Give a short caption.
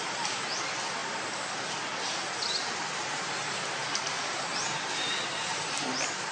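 Steady outdoor background hiss, with a few faint, short high chirps scattered through it and an occasional faint click.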